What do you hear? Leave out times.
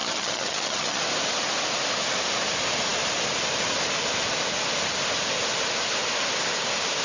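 River water pouring over a low curved concrete weir and churning through the rapids below: a loud, steady rush of water.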